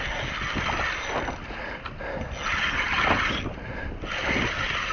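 Spinning reel being cranked to retrieve line against a large hooked fish, the winding coming in three spells of a second or two each.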